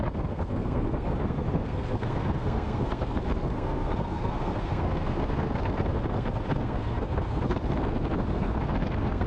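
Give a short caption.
Royal Enfield Himalayan single-cylinder motorcycle running under way, mixed with steady wind rush on the microphone from riding.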